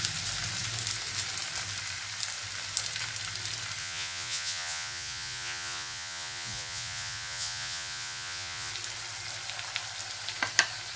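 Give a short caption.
Thin paratha batter sizzling faintly in hot oil in a nonstick frying pan on a low flame as a ladle spreads it; the sizzle slowly dies down.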